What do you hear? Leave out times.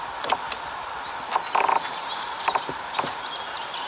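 A steady high-pitched insect drone over a quiet creek.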